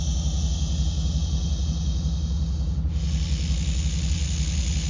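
Steady low rumble of an idling vehicle engine, with a faint steady hiss above it.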